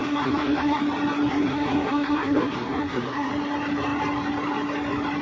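Excavator's diesel engine running steadily, with one constant hum and no change in pitch.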